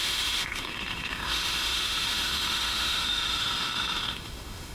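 Vape draw on a Vauban rebuildable dripping atomiser with its airflow wide open: air rushes through the deck while the 0.37 ohm coil, fired at 25 watts, sizzles. The hiss holds steady for about four seconds, then stops near the end.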